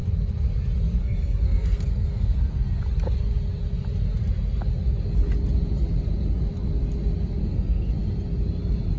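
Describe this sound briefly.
Airbus airliner cabin noise heard from a window seat as the jet rolls along the ground: a steady low rumble with an even engine hum.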